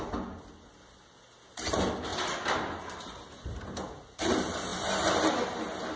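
Electric drill driving a hole saw through the metal floor of a pickup bed. It cuts in two spells: a run starting about two seconds in that fades off, then a steadier run from about four seconds in, with a steady tone near the end.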